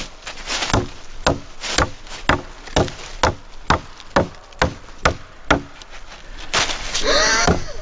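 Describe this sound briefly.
Wood being chopped.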